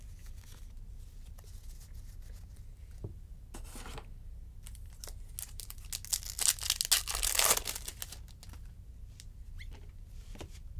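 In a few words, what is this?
card pack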